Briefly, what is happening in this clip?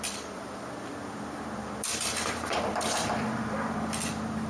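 Steel sparring rapier blades clashing and scraping against each other in quick clusters of sharp metallic clinks, with pauses between exchanges.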